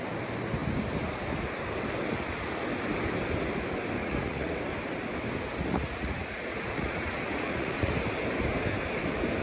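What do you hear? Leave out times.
Ocean surf washing onto the beach, a steady rush of noise, with wind buffeting the microphone.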